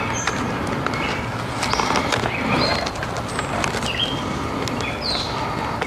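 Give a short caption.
Small birds chirping, short quick notes scattered throughout. Over them come a few sharp clicks and knocks from hands working on a motorcycle helmet.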